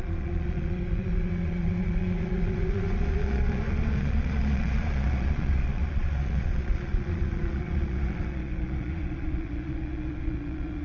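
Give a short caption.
2005 Yamaha FZ1's inline-four engine running through a Dan Moto aftermarket exhaust, heard from the bike under way with wind rush.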